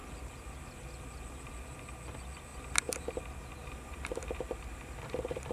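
Animal calls: a sharp click about three seconds in, then three short trains of rapid, low ticking calls, over a steady low hum.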